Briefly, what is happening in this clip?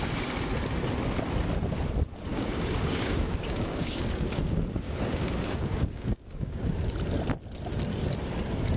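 Loud wind buffeting the microphone aboard a small open fishing boat at sea, a dense steady rumble with a few brief dips.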